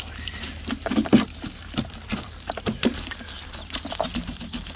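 Wet mesh whitebait net being handled, shaken and swept by hand to work the catch down into a container: irregular wet slaps, taps and patters of water, loudest about a second in, over a steady low rumble.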